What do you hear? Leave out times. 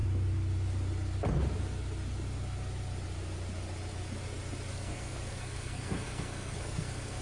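2001 Honda Prelude's four-cylinder engine idling steadily shortly after a cold start.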